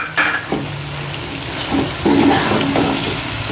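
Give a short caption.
Chicken feet and chopped tomato sizzling in hot oil in a pan while a metal spatula stirs them, scraping against the pan.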